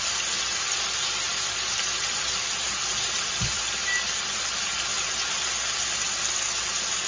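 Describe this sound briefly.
Marinated boneless chicken pieces sizzling in hot oil in a cast-iron skillet over high heat, which keeps the chicken from releasing water. The sizzle stays steady, with a few knocks.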